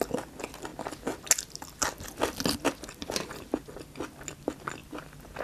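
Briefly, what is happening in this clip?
Close-up eating sounds of a mouthful of banh mi being chewed: a crusty baguette sandwich crunching between the teeth as a run of many short crunches and mouth clicks.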